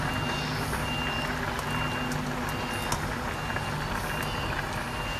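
A vehicle's reversing alarm giving short high beeps, evenly spaced about every half second, over a steady low engine hum.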